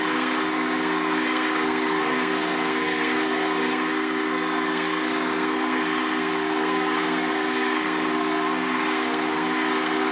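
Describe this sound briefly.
Belt grinder running, its motor giving a steady hum under a hissing grind as a steel dagger blade is held against the abrasive belt.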